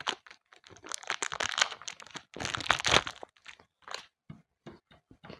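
Plastic wrapper of a polymer clay packet crinkling and tearing as it is opened, in two bursts about half a second in and about two and a half seconds in, followed by a few faint light clicks.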